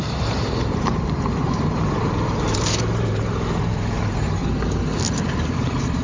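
Motorcycle engine running steadily, with a few light clicks and rattles.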